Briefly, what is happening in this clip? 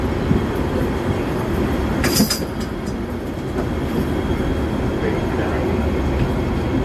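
Steady rumble of a Hong Kong double-decker tram running, heard from its upper deck.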